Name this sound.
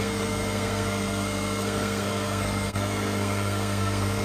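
car engine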